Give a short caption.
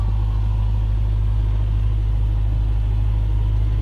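Truck-wash vehicle's engine running with a steady low rumble, heard from its cab, with a faint whine that slowly falls and rises again.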